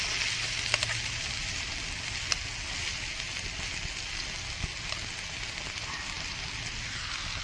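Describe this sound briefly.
Piri piri chicken thighs sizzling and frying in a pan over a BCB stove burning Fire Dragon gel.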